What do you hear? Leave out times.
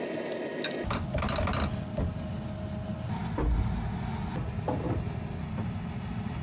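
A metal spoon stirring and scraping seasoned shredded dried squid in a nonstick frying pan, with scattered clicks of the spoon against the pan over a steady low background.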